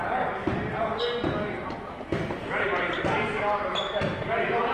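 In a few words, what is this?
basketball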